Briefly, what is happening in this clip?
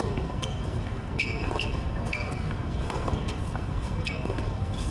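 Tennis rally on a hard court: a run of sharp pops as rackets strike the ball and it bounces.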